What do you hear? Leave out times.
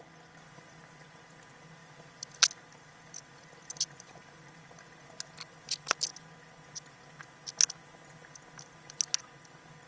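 Sparse, irregular small clicks and taps from a metal coin and cotton swabs being handled by gloved fingers on a wooden tabletop, over a faint steady hum.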